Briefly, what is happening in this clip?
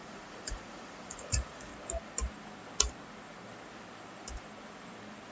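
Computer keyboard keystrokes as code is typed.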